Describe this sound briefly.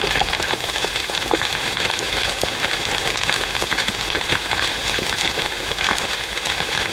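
Underwater coral-reef crackle: a dense, steady run of many small irregular clicks, typical of snapping shrimp.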